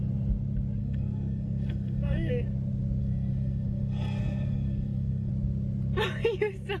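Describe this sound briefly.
Steady low rumble of a car's running engine heard inside the cabin, with a few brief, faint vocal sounds over it.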